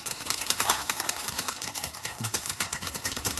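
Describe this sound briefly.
Wire balloon whisk beating runny crêpe batter in a glass bowl.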